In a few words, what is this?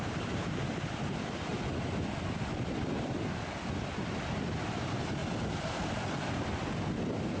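ocean waves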